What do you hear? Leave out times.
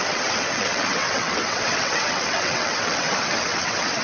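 Rain-swollen river or drain running in full spate: a steady, even rush of fast-flowing water.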